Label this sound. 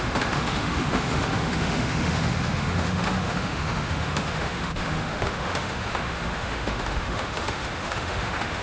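rain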